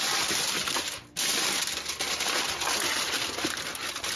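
Aluminium foil crinkling and crackling as a sheet is pulled over a foil pan and pressed down around its rim, with a brief let-up a little after a second in.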